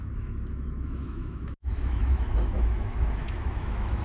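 Outdoor wind noise on the microphone: a low, uneven rumble with a lighter hiss above it. It cuts out completely for a split second a little under two seconds in, then carries on.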